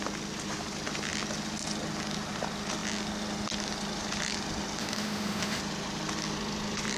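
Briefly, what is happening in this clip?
Camcorder handling noise: scattered sharp clicks and light rustling as the camera is panned.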